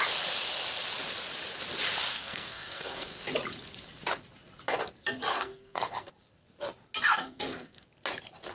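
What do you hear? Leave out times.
Pork sizzling in a metal pot.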